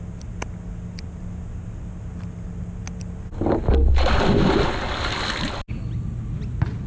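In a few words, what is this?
pool water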